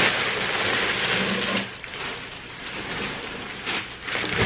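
Packaging rustling as a large shipping box is opened by hand, loud for about two seconds and then dying down, with a couple of light knocks near the end.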